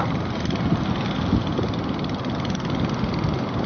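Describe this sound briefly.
A fishing boat's engine running steadily with a low hum, over the wash of wind and breaking waves.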